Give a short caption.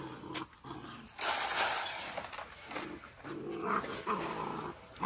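Belgian Malinois puppies growling as they fight over a raw beef rib.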